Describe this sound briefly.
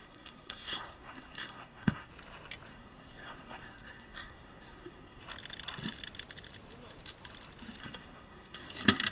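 Hands handling fishing gear at a cooler: a plastic zip bag crinkling.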